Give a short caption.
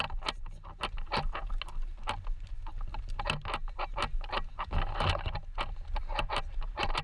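Handling noise from a carried action camera jostled with each step: dense, irregular knocks and rattles over a steady low rumble.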